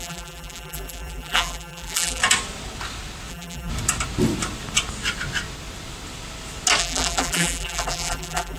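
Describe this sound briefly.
Scattered sharp metal clicks and knocks, in small clusters, as the steel column of a desktop fiber laser marking machine is handled and fitted onto its base plate.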